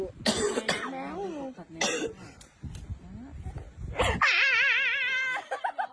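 A person's voice in sharp, cough-like bursts of laughter, then a high, wavering drawn-out cry a little past four seconds in.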